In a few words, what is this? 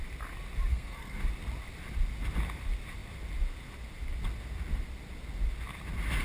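footsteps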